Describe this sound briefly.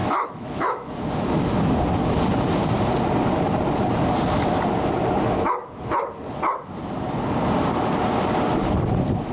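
A German Shepherd barking in short bursts of a few barks at a time, over a steady loud rush of wind and breaking surf.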